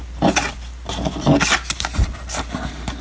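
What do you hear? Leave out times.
Baseball cards being handled and set down on a table: scattered light taps and slides of card stock.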